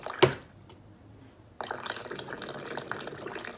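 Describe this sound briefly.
Water running and splashing from a Midea water dispenser's push-lever tap as a cat presses it with a paw.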